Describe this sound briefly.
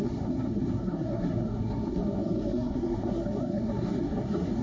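Motorcycle engine running steadily at an even speed, heard from the rider's seat together with road and wind noise.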